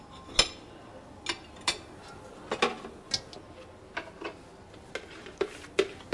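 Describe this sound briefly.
Hard household objects being handled: irregular clinks, taps and knocks.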